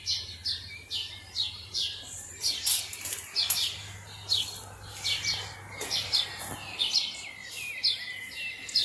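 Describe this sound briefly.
Dawn chorus of small birds.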